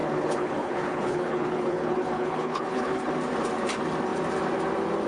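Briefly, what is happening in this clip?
Honda CR-X EE8's 1.6-litre VTEC four-cylinder engine pulling hard at high revs, heard from inside the cabin.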